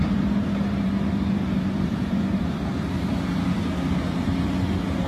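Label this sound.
excavator engine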